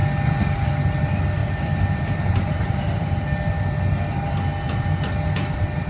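Steady low rumble of motor vehicle engines idling and running near a railway level crossing, with faint steady tones above it.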